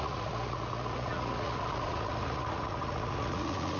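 Tata 2518 tipper truck's diesel engine running steadily with its dump body raised while unloading stone chips.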